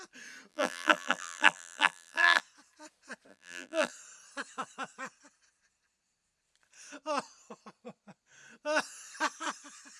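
A man laughing: quick runs of short laughs, several a second, in bouts broken by a silent pause of over a second just after the middle.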